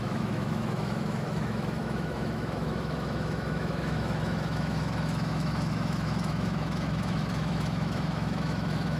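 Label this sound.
paver engine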